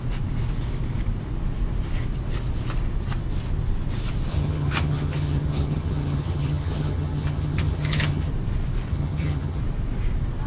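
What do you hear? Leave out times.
A sheet of paper rustling and crackling as hands fold and bend a cut-out paper template. The crackles come in short, irregular bursts over a steady low hum.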